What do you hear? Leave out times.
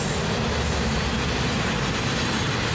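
Double-stack intermodal freight cars of a Florida East Coast Railway train rolling past: a steady rumble of steel wheels on rail, with a few brief, faint high wheel squeals.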